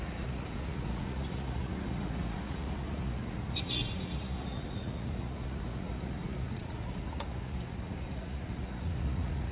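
Steady outdoor city background noise: a low, uneven rumble of traffic, with a brief high-pitched sound about three and a half seconds in.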